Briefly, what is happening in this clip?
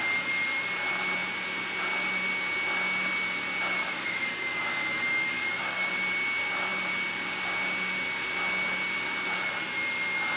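Benchtop spindle sander running with a shop vacuum drawing on its dust port, a steady high whine, while the edge of a steel knife blank is ground against the sanding sleeve. A faint regular pulse runs under the whine.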